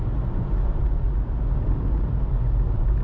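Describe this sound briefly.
A car driving.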